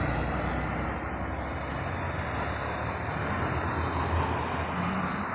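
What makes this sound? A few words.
bus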